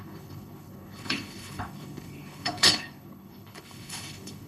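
Cookware and utensils being handled: a few light clinks and knocks, the sharpest and loudest about three seconds in, over a low steady hum.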